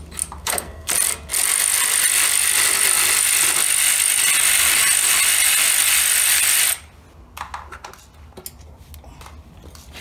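Cordless electric ratchet with a T30 Torx bit running for about five seconds as it backs a valve cover bolt out of a Kohler lawn mower engine, then stopping abruptly. Its battery is nearly dead. A few sharp clicks come before it starts, from fitting the tool onto the bolt.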